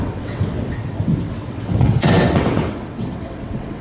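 A steel-tip dart thudding into a Winmau Blade sisal bristle dartboard about two seconds in, a single sharp hit. The tail of the previous dart's hit fades out at the very start.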